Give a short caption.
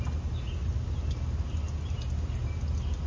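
Steady low rumble and hiss of a garden water fountain and wind, with small birds chirping in quick, irregular high bursts over it.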